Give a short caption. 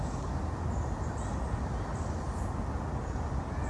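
Outdoor park ambience: a steady low rumble, with faint short high calls a few times.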